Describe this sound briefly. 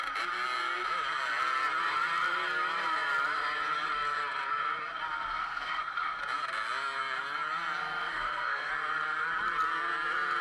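Dirt bike engine heard from on board, revving up and down repeatedly as it rides along a rough dirt trail.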